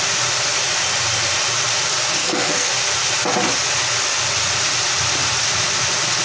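Two short metal clanks, the second louder and doubled, as a stainless lid and ladle are set on an aluminium pot of simmering fish curry. Under them is a steady sizzling hiss from the stove.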